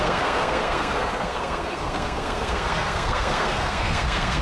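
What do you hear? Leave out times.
Wind buffeting the microphone over choppy sea water washing against shoreline rocks.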